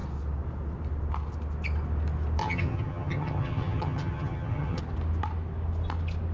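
Pickleball paddles striking the plastic ball: sharp, hollow pocks at irregular intervals, about one or two a second, over a steady low rumble.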